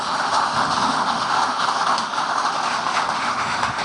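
Audience applauding steadily: many hands clapping at once.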